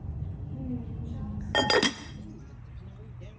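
Two quick clinks of glass or ceramic about two seconds in, each ringing briefly.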